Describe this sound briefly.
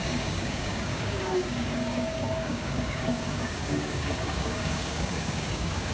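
Outdoor crowd ambience: a steady low rumble with a few brief, faint voices from people walking by.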